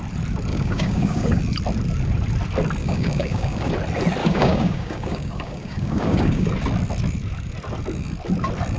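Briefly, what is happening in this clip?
Wind buffeting the microphone on a small fishing boat at sea, in uneven gusts over a low rush of water against the hull.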